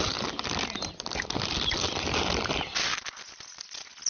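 Loud crackling and rustling right at the microphone for about three seconds, then fainter scattered crackles.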